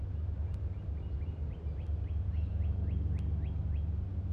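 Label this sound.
bird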